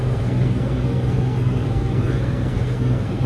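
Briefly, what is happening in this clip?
Steady low hum over a faint even hiss: the room's background noise, with no distinct event.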